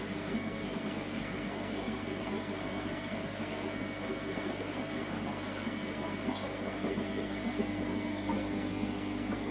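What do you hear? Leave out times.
Aquarium pumps and filtration running in a fish room: a steady low hum under a constant bubbling and trickling of water.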